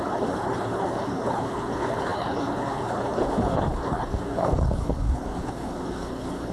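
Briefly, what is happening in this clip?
Steady low hum on the camcorder's audio.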